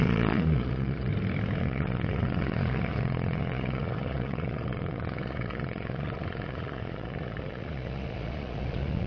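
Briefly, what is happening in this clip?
Harley-Davidson V-twin motorcycle engines running in a line of waiting bikes.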